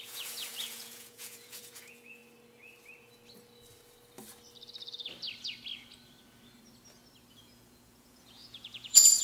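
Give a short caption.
A bird chirping in short bursts of high trills, several times, over the clicks and knocks of kitchen utensils being handled on a countertop.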